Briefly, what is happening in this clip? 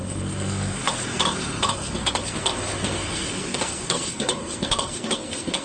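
Metal spatula scraping and clanking against a steel wok as fried rice is stirred and tossed over a gas flame, with the rice sizzling.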